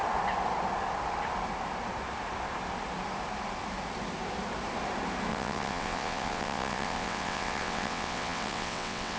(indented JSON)
{
  "title": "Chem. du Port, Brison-Saint-Innocent, France - Trains en courbe.",
  "date": "2022-10-03 18:10:00",
  "description": "Baie de Grésine près d'une grande courbe du chemin de fer. L'ambiance sonore du lieu a beaucoup changé depuis la fermeture de la RN 991 qui longe le lac pour deux mois de travaux plus aucune voiture. Il reste le vent dans les roseaux quelques oiseaux et les passages de trains.",
  "latitude": "45.73",
  "longitude": "5.89",
  "altitude": "240",
  "timezone": "Europe/Paris"
}